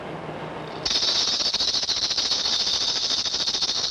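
A faint low hum, then about a second in a hand rattle starts shaking rapidly and continuously in a dense, high, hissing rattle.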